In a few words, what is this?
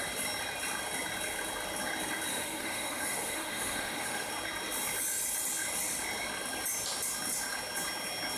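circular saw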